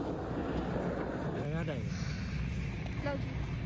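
The diesel engine of a Volvo coach bus running close by: a loud, steady low rumble.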